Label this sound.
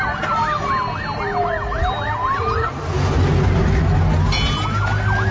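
police siren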